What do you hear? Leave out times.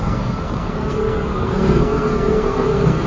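Motorcycle engine running on the road over a steady rushing noise, its pitch climbing and dropping several times as it speeds up and eases off.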